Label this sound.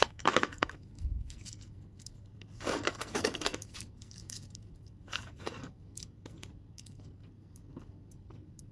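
slate pencils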